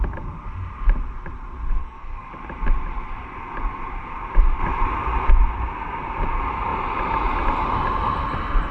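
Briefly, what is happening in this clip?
Motorcycle on the move, heard from a bike- or rider-mounted microphone: a steady rush of wind and road noise with the engine under it, broken by frequent short knocks.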